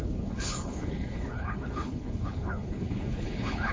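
Short honking calls come in three groups, about a second apart, in the second half, over a steady low rumble.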